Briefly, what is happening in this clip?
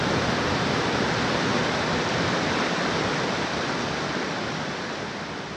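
Rushing creek rapids: a steady roar of white water.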